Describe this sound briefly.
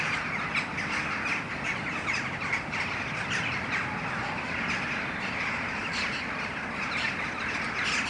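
Dense, unbroken chatter of a large flock of common starlings, many short clicks, squeaks and whistles overlapping into one steady din, as the birds gather in a murmuration before roosting.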